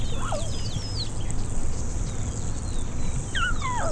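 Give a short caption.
Lion cubs giving a dozen or so high mewing calls, each sliding steeply down in pitch, while they move about near their mother. Short high bird chirps and a steady high trill of insects run underneath.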